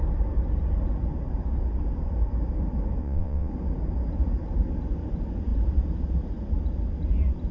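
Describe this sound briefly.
Boeing 747-400 freighter's four jet engines at takeoff thrust as it climbs away: a loud, deep rumble that slowly fades.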